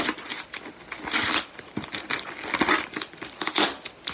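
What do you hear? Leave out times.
Sticky tape being picked at and peeled off a small cardboard box by hand.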